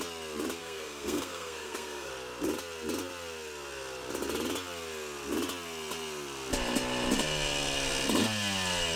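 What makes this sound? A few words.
dirt bike engine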